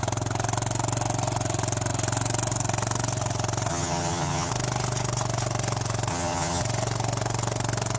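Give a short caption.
ATV engine running at a steady speed while the quad drives through snow on homemade half-tracks, with a constant hum and a noisy rush above it.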